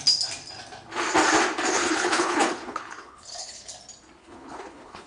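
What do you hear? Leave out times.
Aluminium scraps clinking and rattling as they are shaken out of a bucket into a glass jar of sodium hydroxide solution.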